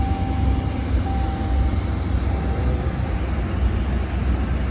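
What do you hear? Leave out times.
Steady low rumble in a pickup truck's cab.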